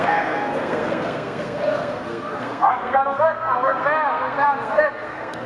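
Many overlapping voices echoing in a gym hall. From about two and a half seconds in, one voice stands out, shouting in rising and falling calls for about two seconds.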